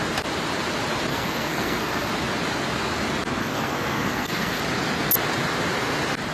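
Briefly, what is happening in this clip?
A pot of soup boiling hard over a fire: a steady rushing hiss, with a few faint clicks now and then.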